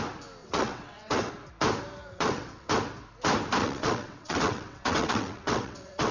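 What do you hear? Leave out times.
Glock 43X pistol fired in a long string of about twenty shots, each crack echoing in the indoor range.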